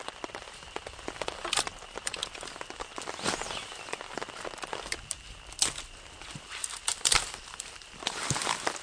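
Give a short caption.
Rain falling on a tarp shelter: a steady hiss with many irregular, sharp drop hits.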